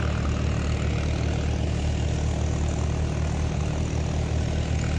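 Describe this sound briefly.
Tractor-driven multicrop thresher running steadily while threshing soybean plants: the tractor engine's low, even running mixed with the whirring of the thresher's drum and belts.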